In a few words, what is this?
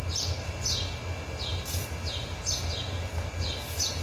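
bird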